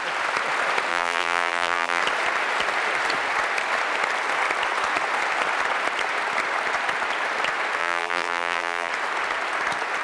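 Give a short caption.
Large audience applauding: the clapping starts suddenly just after a spoken "thank you" and continues steadily and loudly.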